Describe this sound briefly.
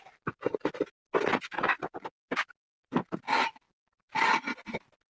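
Short knocks and scrapes of a board being set onto and slid along steel angle-iron rails.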